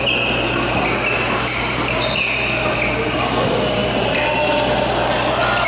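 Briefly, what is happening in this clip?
Badminton players' court shoes squeaking in short sharp chirps many times on the hall floor during a doubles rally, with a few racket-on-shuttlecock hits, over a steady low hum.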